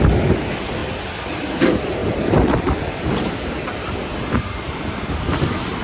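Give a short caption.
Cabin noise inside an Airbus A350-900 arriving at the stand after landing: a steady rumble and hum of the aircraft, with a few sharp clicks and knocks.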